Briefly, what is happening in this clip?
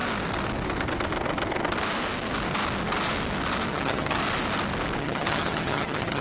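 Extra 300 aerobatic plane's propeller engine running steadily while the plane rolls on grass, heard close-up as loud, unbroken engine and propeller noise.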